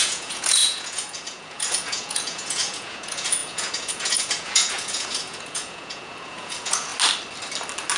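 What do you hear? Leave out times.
Steel handcuffs and the long connecting chain of a set of vintage heavy prisoner shackles clinking and jangling as the cuffed hands shift and twist behind the back. The clinks come irregularly, in clusters, with a few sharper clacks.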